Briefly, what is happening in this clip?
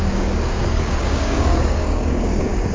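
Motorcycle ridden along a road in traffic: its engine running steadily under road noise and wind on the microphone.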